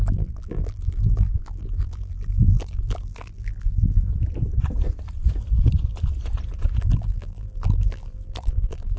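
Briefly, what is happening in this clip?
Livestock moving, hooves clattering in irregular clicks and knocks over a steady low rumble.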